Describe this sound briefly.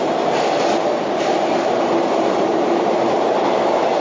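Inside a JR 115 series electric train's motor car running at steady speed: the even hum and whine of its MT54 traction motors and gearing over the rumble of wheels on rail, the whine holding one pitch, with a few rail-joint clicks.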